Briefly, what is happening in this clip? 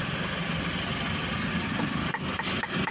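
Cleaver chopping meat on a wooden board.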